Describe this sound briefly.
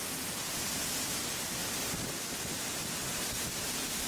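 Hurricane eyewall winds blowing hard with driving rain, battering the microphone with a dense, rushing roar.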